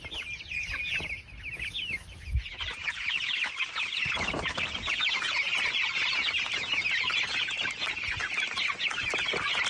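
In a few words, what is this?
chicken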